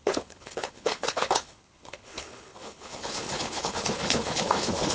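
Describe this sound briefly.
Pink and blue sherbet powder with small hard candy bits being shaken together in a small plastic tub to mix them: soft rattling and hissing in uneven bouts with short pauses.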